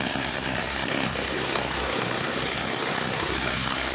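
Hart HPIW25 20-volt brushless 1/2-inch mid-torque impact wrench hammering continuously at full trigger, building torque on a bolt under load; it starts abruptly and keeps a steady, even rattle of rapid impacts.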